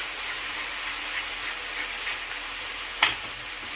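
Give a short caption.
Corned beef and potatoes sizzling steadily in a frying pan.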